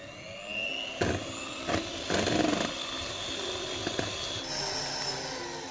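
Electric hand mixer running, its twin wire beaters whipping ice cream batter of cream powder and cold milk in a steel bowl, with a couple of sharp knocks about a second and two seconds in.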